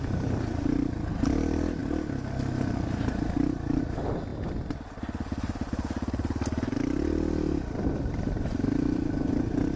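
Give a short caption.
Yamaha TT-R230 dirt bike's air-cooled single-cylinder four-stroke engine being ridden hard, its note rising and falling with the throttle.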